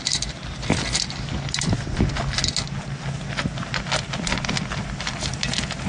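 Kiko–Boer cross goat kids eating grain from a shallow bowl: irregular crunching of grain being chewed, with quick clicks and rattles as their muzzles push the grain about against the bowl.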